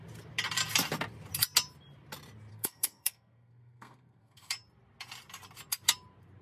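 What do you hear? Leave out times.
Small metal bicycle parts and tools clinking and clattering in scattered runs of sharp clicks.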